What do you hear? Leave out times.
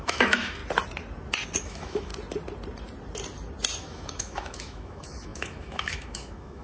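Scattered light clicks, knocks and clatter of dishes and a cutlery basket being set into a dishwasher's wire racks, over a low steady hum.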